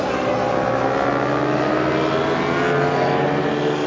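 Kawasaki ZX-10R endurance racing motorcycle's inline-four engine running at low, steady revs as the bike rolls slowly, its pitch drifting only gently.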